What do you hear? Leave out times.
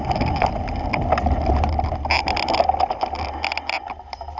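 Steady rumble of wind buffeting a moving camera's microphone, with rattles and knocks from travelling along a rough dirt path.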